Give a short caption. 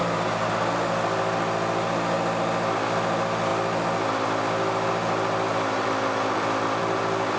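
Honda CBR650F inline-four engine idling steadily through a Two Brothers Racing aftermarket exhaust.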